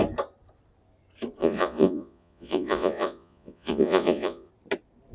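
Toro Recycler's Kohler 149cc mower engine running roughly with a heavy banging: loud, irregular bursts of clatter about once a second. The owner suspects it could be a connecting rod.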